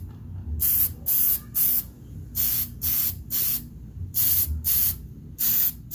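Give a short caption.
ColorPlace aerosol spray paint can spraying a coat of paint in a quick series of short hissing bursts, mostly in twos and threes.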